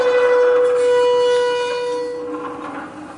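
Electric kiln lid swinging open on its spring-loaded hinge: a steady squeal that fades over about three seconds, then a sharp clack as the lid comes to rest.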